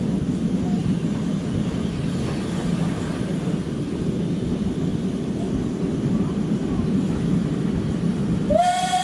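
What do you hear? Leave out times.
Steady rolling noise of a passenger carriage behind a steam locomotive.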